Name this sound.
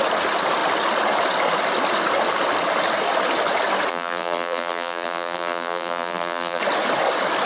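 stream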